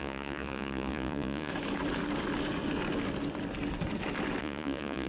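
Mountain bike riding down a rough dirt singletrack: tyres on dirt and loose debris giving a constant rattle with many small knocks over bumps, under a steady low hum.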